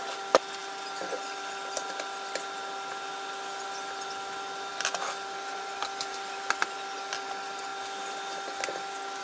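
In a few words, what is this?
tool parts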